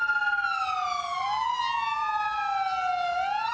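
Two police vehicle sirens wailing at once, each slowly rising and falling in pitch out of step with the other, so the two tones cross.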